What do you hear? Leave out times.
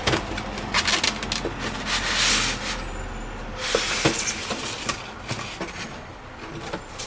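Unboxing handling noise: a cardboard model box being opened and its polystyrene foam packing insert slid out, giving rubbing and scraping of foam against cardboard in several longer stretches, with scattered sharp taps and knocks throughout.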